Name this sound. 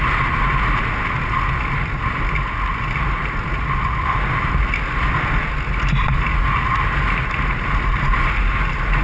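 mountain bike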